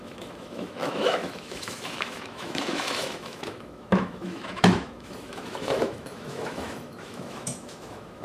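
Rustling fabric and zipper of a soft cooler bag as a Bentgo Fresh plastic lunch box is pulled out of it. There are two sharp knocks about three and a half and four and a half seconds in, the hard plastic box meeting the tabletop.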